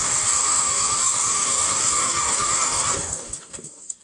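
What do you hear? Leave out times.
The starter of an MTD Yard Machines riding mower is cranking the engine with a steady whine and an even, rapid chugging beat, but the engine does not fire.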